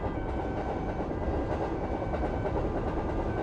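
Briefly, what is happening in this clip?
Passing train running steadily, its wheels clattering over rail joints.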